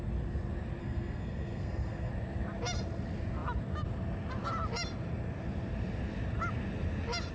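Canada geese honking: about six short, scattered honks, starting about two and a half seconds in, over a steady low rumble.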